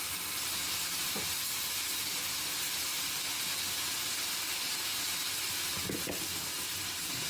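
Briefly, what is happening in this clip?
Diced vegetables (carrot, chayote, tomato and onion) sizzling in oil in a skillet, a steady frying hiss, with a few short knocks.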